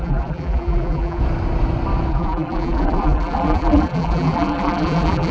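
ATV (quad bike) engine running as it rides along a bumpy dirt track, heard from on board over heavy low rumble; the engine note wavers up and down in the second half as the throttle changes.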